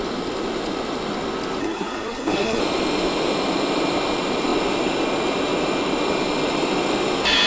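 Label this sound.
robot vacuum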